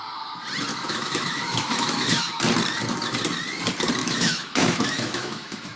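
Shake-powered toy race car whirring and rattling along plastic track, with two sharp knocks, about two and four seconds in.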